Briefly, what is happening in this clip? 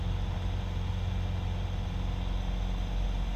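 Piston engine and propeller of a Moragón M-1 light aircraft, heard from inside the cockpit: a steady, even drone during the climb after takeoff.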